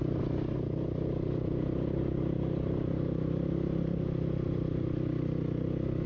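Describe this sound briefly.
Enduro dirt bike engine running steadily under light throttle while riding a rough forest trail, its pitch shifting a little with the throttle.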